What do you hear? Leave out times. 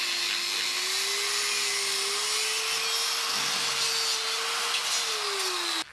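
Angle grinder cutting away the corner of a steel bracket.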